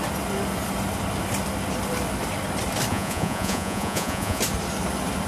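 Steady hum and air hiss of an airliner cabin, a Boeing 737-900ER, with a low constant drone and a few sharp clicks.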